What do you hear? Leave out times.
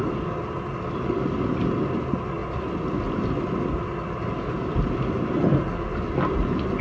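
Bathroom sink tap running steadily while hands scoop and splash water onto the face to rinse off face wash, with a few small splashes and knocks.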